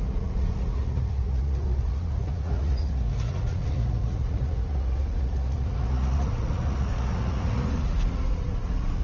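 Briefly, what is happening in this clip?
Truck engine running under way, its low note dropping and rising again as the revs change.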